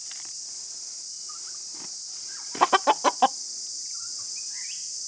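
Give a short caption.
Rooster clucking.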